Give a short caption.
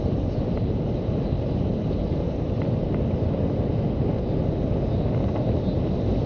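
Bicycle riding fast down a dirt trail: a steady low rumble of tyres on the dirt and wind on the microphone, with a few small knocks from bumps.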